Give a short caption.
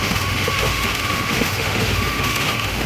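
Child's battery-powered ride-on toy tractor rolling over gravel. Its plastic wheels crunch and crackle on the stones over a steady whine from its small electric motor.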